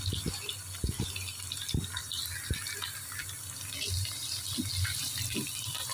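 Chopped onions frying in oil in a karahi: a faint, steady sizzle with many small crackles and pops.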